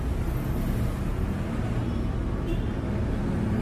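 Steady low rumbling of water being heated in a metal kettle toward the boil, with a car engine thermostat submerged in it.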